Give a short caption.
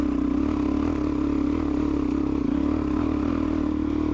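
Dirt bike's single-cylinder four-stroke engine held at steady high revs.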